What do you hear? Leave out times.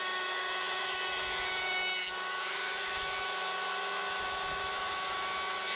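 Cordless electric hand planer running with a steady whine as its cutter head shaves a rough-sawn wooden joist. It takes down a spot that is a little over 3 inches thick so the joist fits its 3-inch notches.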